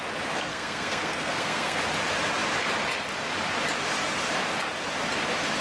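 CAT 320DL excavator's diesel engine running under load as the machine swings a bucket of dirt, heard through a steady hiss of site noise.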